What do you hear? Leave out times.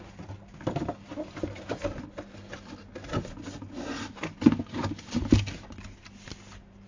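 Pen scratching on paper as someone writes by hand, in short irregular strokes.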